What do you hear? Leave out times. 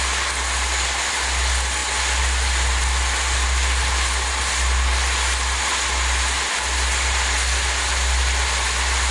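Quadcopter motors and propellers running in flight, heard through the onboard camera.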